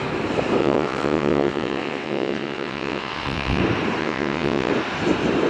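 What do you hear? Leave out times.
Boeing 737-800 jet airliner's CFM56-7B turbofan engines spooling up to takeoff power and running at full thrust through the takeoff roll.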